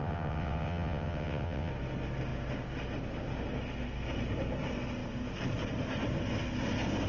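Motorboat with Volvo Penta sterndrive engines passing close at planing speed: a steady engine drone under the rushing hiss and splash of its bow spray and wake. The sound grows louder about five and a half seconds in as the boat passes nearest.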